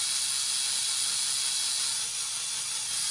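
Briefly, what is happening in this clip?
LEGO tank chassis running on a stand: its electric motors drive the Technic gear train and plastic track links, giving a high mechanical whir with gear and track rattle.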